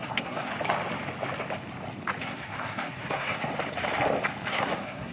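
Two dogs splashing and wrestling in a muddy puddle: irregular splashes and sloshing of water and mud, busiest in the second half.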